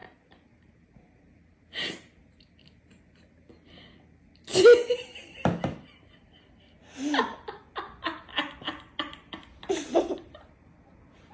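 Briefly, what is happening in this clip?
Laughter in runs of short bursts, with short vocal sounds and breaths between them.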